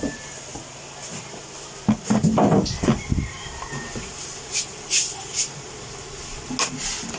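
Clear plastic incubator housing being handled: knocks, clicks and rattles of hard plastic, busiest about two seconds in, with a few single clicks later.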